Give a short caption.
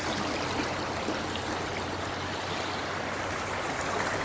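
Small river rapids: a steady rush of running water around a float tube, with a faint low hum underneath.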